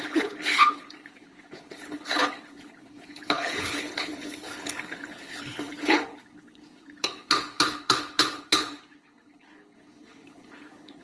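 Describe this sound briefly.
A spoon stirring chunks of meat in thick curry gravy in a large aluminium pot: wet scraping and sloshing in a series of separate strokes over a steady low hum.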